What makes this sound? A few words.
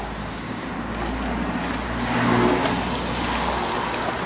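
hot metal quenching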